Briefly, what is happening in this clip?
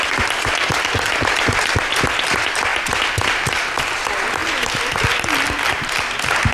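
Audience and panelists applauding.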